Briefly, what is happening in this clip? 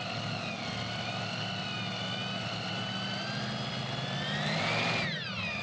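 Modified pulling tractor with several supercharged engines idling on the line.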